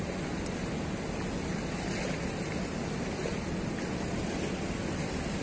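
Steady rushing of fast, turbulent river water released below a weir, an even unbroken roar of flow.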